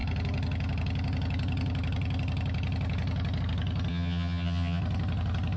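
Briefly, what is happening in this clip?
2010 Harley-Davidson Fat Boy's V-twin idling through chrome Vance & Hines Big Shot Staggered exhaust pipes.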